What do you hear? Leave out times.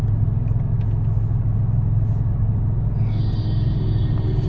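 Road traffic and a car's engine heard from inside the car: a steady low rumble.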